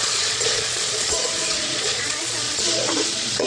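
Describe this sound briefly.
Diced potatoes and tomatoes sizzling in hot mustard oil in a metal kadai, with a metal spatula stirring and scraping against the pan every now and then.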